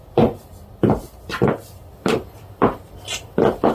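Footsteps of platform cork-wedge mules with rubber soles on a wooden floor. There are about seven short knocks, roughly two a second, with the last two coming close together near the end.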